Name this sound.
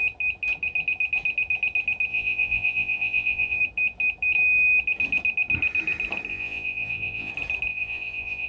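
laser level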